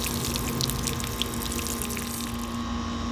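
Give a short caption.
Water sprinkling from a watering can's rose onto potting soil in a plastic pot.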